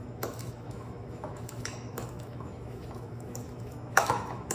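Metal fork mashing soft cream cheese in a ceramic bowl: faint squishy scrapes and light clinks of the fork against the bowl, with a sharper clink about four seconds in.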